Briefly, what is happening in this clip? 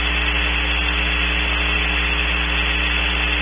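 Steady electrical hum and hiss from a nest camera's audio feed, with a low mains hum, a few fixed tones and a thin high whine near the top of the hiss, unchanging throughout.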